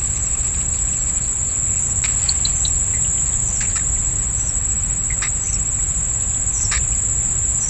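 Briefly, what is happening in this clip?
Steady high-pitched insect drone.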